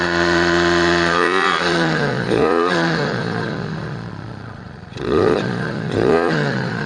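Single-cylinder engine of a 122cc Honda C70 Cub fitted with a racing camshaft and retuned carburettor, revved four times, the pitch climbing quickly and sliding back down each time.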